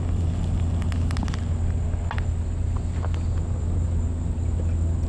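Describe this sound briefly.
Outdoor ambience: a steady high-pitched insect drone, likely crickets, over a low rumble.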